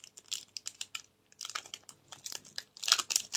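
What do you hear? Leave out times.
Clear plastic candy wrapper being cut with scissors and peeled off a jelly sweet on a stick.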